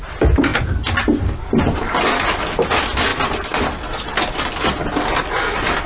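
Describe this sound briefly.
Someone rummaging at a wooden desk: scattered small knocks, clicks and rustles of drawers and objects being moved and handled.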